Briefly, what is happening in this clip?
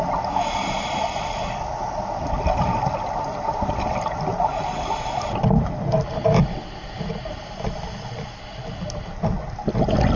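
Underwater ambience heard through an action camera's waterproof housing: a steady muffled hiss.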